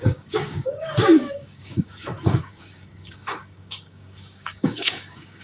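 Pillows and bedding being handled on a bed: scattered soft rustles and taps, a short voiced sound about half a second in, and a sharp click near the end.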